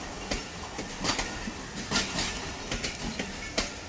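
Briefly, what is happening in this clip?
Pakistan Railways passenger coaches rolling past on a departing train: steady low rumble of the wheels with sharp, irregular clickety-clack as they cross the rail joints.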